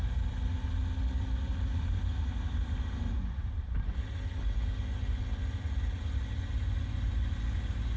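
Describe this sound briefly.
A 1991 Isuzu Trooper under way on a paved road, heard from inside the cab: a steady engine drone over heavy road and wind rumble. The engine note climbs in pitch between three brief lulls, as the truck shifts up through the gears.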